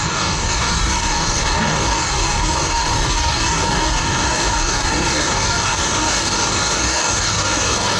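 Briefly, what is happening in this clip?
BR Standard Class 2 steam locomotive 78019 drifting into the platform with its coaches, a steady hiss with several high held tones that grows louder as it draws near.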